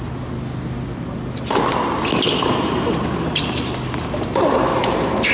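Tennis ball strikes echoing in a quiet indoor arena: a few separate sharp pops from the ball bouncing on the hard court and coming off strings, spaced about a second apart, with brief squeaks of tennis shoes on the court surface.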